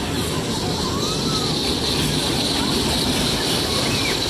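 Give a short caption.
Small fairground kiddie roller coaster running, a steady rumble of its cars rolling around the steel track, with a few short rising-and-falling voice calls over it.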